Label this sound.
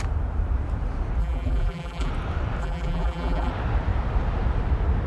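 background noise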